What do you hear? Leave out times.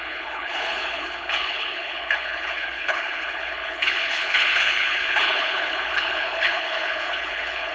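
Live ice hockey game sound echoing in a rink: a steady din of skates on ice and voices, with scattered sharp clacks and knocks from sticks, puck and boards.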